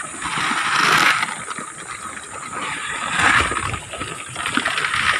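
Whole corn kernels flung from a bucket, scattering and pattering onto dry dirt, twice: a louder throw about half a second in and another about three seconds in.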